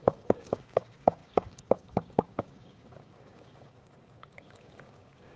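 Water slapping and sloshing in a green plastic gold pan shaken back and forth while panning out concentrate: about a dozen sharp, rhythmic slaps at roughly four a second. They stop after about two and a half seconds, leaving only a few faint ticks.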